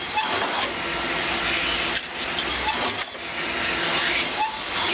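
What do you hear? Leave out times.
Electric A3+ business card cutter running, its rollers drawing in printed sheets and its slitter blades cutting them into cards. A motor hum and paper noise come and go in a repeating cycle, with occasional clicks.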